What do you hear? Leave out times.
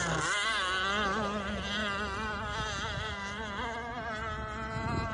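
Enforcer Stingray RC hydroplane's motor running flat out in a high-pitched whine.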